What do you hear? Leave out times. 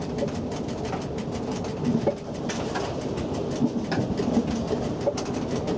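SNCF Z 5300 electric multiple unit running along the track, heard from inside its driver's cab: a steady noise of wheels on rail with continual light clicks and rattles.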